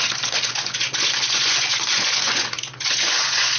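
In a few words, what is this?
plastic bag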